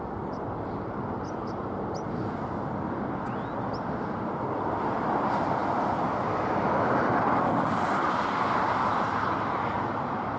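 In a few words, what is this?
jet airliner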